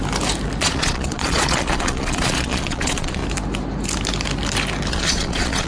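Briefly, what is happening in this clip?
A clear plastic bag of spare plastic keycaps being handled and opened: the thin plastic crinkling and rustling, with the small keycaps clicking against each other inside, and a few short pauses.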